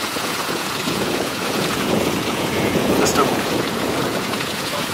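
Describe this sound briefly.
Stampeding herd of Cape buffalo: a continuous noisy rush of many hooves that swells and fades, with wind on the microphone.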